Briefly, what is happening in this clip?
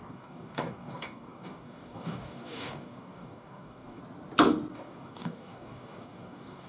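A hand-formed sheet-metal patch panel scraping and rubbing against the car body as it is fitted, with clicks and clunks from locking pliers (vise grips) clamping it in place. The sounds come in a few short bursts separated by quiet stretches.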